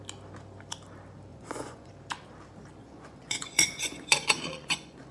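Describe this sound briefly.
A person eating.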